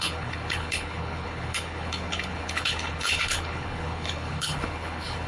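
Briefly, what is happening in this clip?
Irregular metallic clicks and taps as metal parts of an office chair's seat mechanism are handled during assembly.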